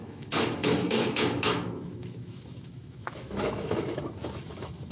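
A quick run of sharp knocks, about six of them, evenly spaced, then a single knock about three seconds in.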